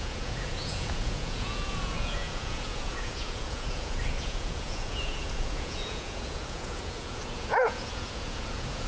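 Outdoor ambience with faint bird chirps, and one short dog bark about seven and a half seconds in, by far the loudest sound.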